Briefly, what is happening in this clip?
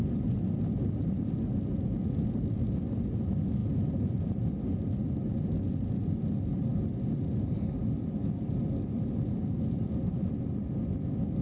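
Cabin noise of an Airbus A321-200 heard from a seat over the wing as it rolls along the ground: a steady, even low rumble of the jet engines and airframe, with faint steady tones above it.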